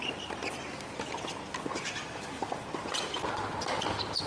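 Tennis ball bouncing on a hard court and being struck by rackets: scattered sharp knocks and pops, the loudest just under four seconds in.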